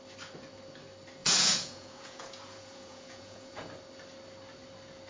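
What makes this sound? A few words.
air rifle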